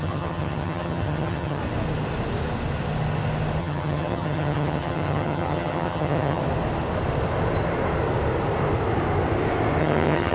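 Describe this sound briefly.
Four-engine turboprops of two C-130J Super Hercules transports, heard in flight as the aircraft approach. A steady engine and propeller hum grows gradually louder.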